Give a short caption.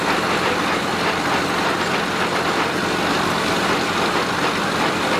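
Vintage sawmill running, its power engine and circular saw making a steady mechanical din with a regular low chug.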